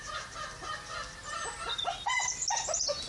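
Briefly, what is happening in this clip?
Domestic hens calling over and over in a barn, the drawn-out cackling pre-laying call of hens wanting to lay.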